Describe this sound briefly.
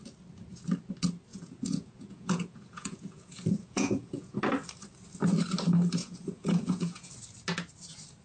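Handling noises from taking apart the switch and wiring of a Bosch GWS 7-125 angle grinder: irregular small clicks, scrapes and rattles of plastic housing and metal switch parts under gloved fingers and a screwdriver.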